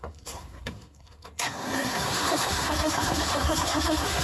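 A few faint clicks, then a freshly rebuilt Ford 360 FE V8 fires up suddenly about one and a half seconds in and keeps running.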